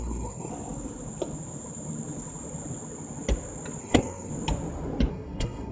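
Steady high-pitched insect trilling under the low rumble of a car driving, fading out about four and a half seconds in. About halfway through come five sharp knocks, roughly half a second apart.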